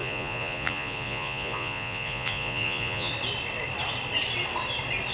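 Steady, high-pitched insect trill, with short bird chirps scattered over it and two sharp clicks about a second and a half apart.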